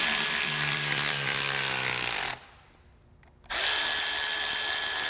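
Cordless electric ratchet running in two long bursts about a second apart, driving valve cover bolts down. The motor note drops toward the end of the first run as the bolt draws tight.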